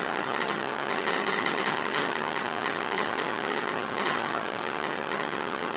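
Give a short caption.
Madrid Cercanías electric commuter train running at speed, heard from inside the carriage: a steady rumble of wheels on rail with scattered faint clicks.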